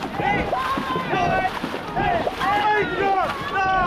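Dragon boat crew shouting and calling out while paddling, over the splash of paddles in the water and wind on the microphone.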